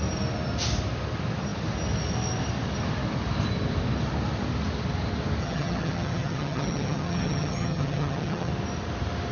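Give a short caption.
Dense city road traffic: a steady low rumble of engines and tyres from vehicles passing close by.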